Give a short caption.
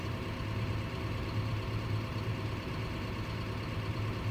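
A motor drive running steadily at very low speed with an even, engine-like hum.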